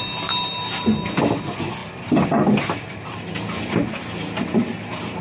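Irregular metallic clanks and clinks of a chain block's chain and the hanging truck engine as it is lowered into place, several sharp knocks among them. A brief high ringing chime sounds near the start.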